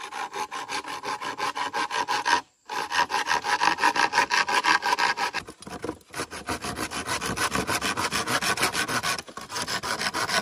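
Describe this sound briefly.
A few light knocks.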